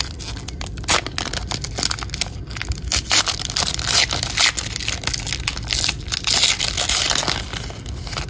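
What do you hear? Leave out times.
A sealed foil trading-card pack wrapper being crinkled and torn open by hand.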